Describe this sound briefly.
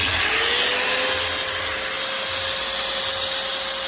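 Corded 220 V electric angle grinder run with no load.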